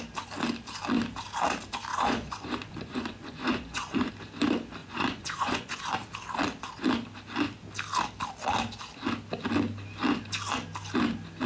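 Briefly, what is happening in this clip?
Crushed ice being bitten and chewed in a person's mouth, close to the microphone.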